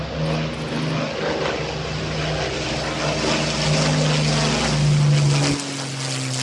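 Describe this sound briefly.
de Havilland DH.98 Mosquito's twin Rolls-Royce Merlin V12 engines in a low flypast.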